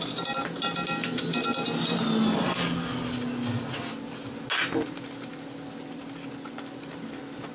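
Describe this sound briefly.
Metal hand tools and parts clinking and scraping against a car's rear wheel hub.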